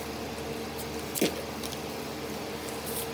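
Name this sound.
room tone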